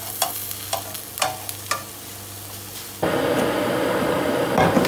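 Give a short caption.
Egg and bread frying quietly in a nonstick pan, broken by sharp clicks and knocks of chopsticks and utensils against the pan and a plate.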